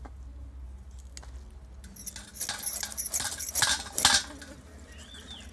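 Knife blade scraping the scales off a rohu fish, a rapid run of rasping strokes from about two to four seconds in.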